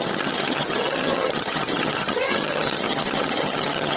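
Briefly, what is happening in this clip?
Fermenter airlock bubbling over a steady hiss.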